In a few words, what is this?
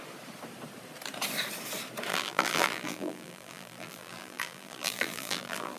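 paper pages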